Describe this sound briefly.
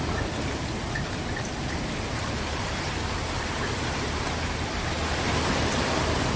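Steady rain falling.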